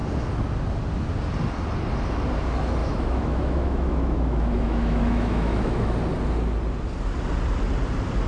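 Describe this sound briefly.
Steady road and traffic noise from a car driving along a busy city boulevard: a low rumble of tyres and engines, with faint engine hums from nearby vehicles.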